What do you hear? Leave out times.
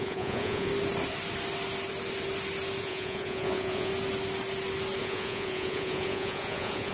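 Pegasus flatlock industrial sewing machine running steadily while it hems a T-shirt sleeve, against the constant whirr of other sewing machines on a garment factory floor, with a steady hum that does not let up.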